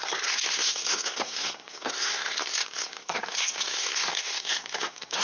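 Plastic packaging on a boxed model train car crinkling and crackling as it is handled and unwrapped by hand, a dense run of sharp crackles.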